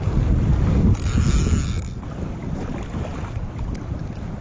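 Wind buffeting the microphone in a low rumble, over rushing creek water, with a sharp hiss lasting about a second, starting about a second in.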